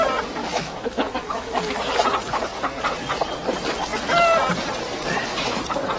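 A flock of hens clucking as they hurry in to feed, with two short clucking calls, one just after the start and one about four seconds in, over scattered small clicks and scuffs.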